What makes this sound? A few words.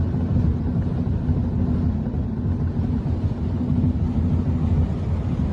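car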